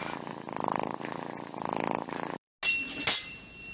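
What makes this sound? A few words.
chicks, cleaver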